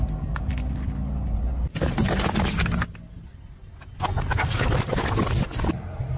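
Car engine running low and steady as the car creeps forward, with two loud bouts of dense crackling and crunching as its tyre rolls over and crushes small plastic drink bottles, the second bout a little over a second after the first.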